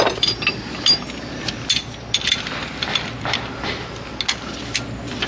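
Hand tool working the rear brake caliper bolts as they are tightened: scattered sharp metallic clicks and clinks, irregularly spaced, one to three a second.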